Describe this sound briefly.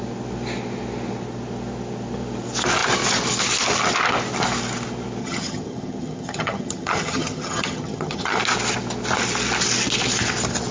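Paper and cardboard being handled.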